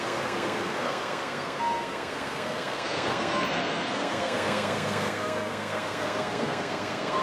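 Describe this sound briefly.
Sea waves breaking and washing up a sandy beach: a steady, full rush of surf.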